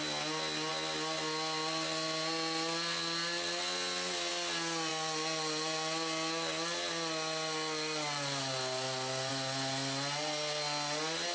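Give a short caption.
Two-stroke chainsaw cutting through a log wall.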